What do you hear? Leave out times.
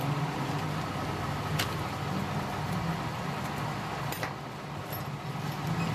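Light clicks and taps of a metal tool and tweezers against a feature phone's plastic frame as it is pried apart, four sharp clicks in all, over a steady low mechanical hum.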